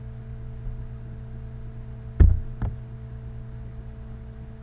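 Steady electrical hum on the microphone line, with two sharp clicks about half a second apart a little past halfway through.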